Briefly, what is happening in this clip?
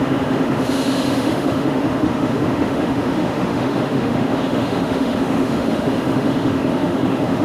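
Diesel locomotives running steadily at a distance in a rail yard.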